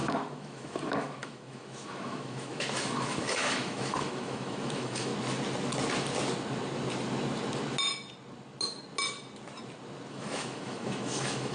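Dishes and cutlery clinking and knocking on a wooden table, with scattered sharp knocks and a cluster of three about eight seconds in.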